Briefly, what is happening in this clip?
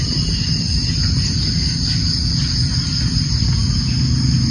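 Steady, high-pitched chorus of insects, such as crickets, in forest.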